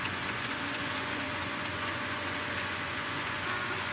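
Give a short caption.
Glass-bottle filling line running: the rotary bottle table and slat-chain conveyor give a steady mechanical whir with a constant hum and a thin high whine.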